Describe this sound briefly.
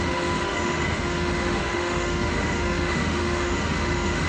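Helicopter in flight, heard from on board: a steady engine and rotor noise with a constant high-pitched whine.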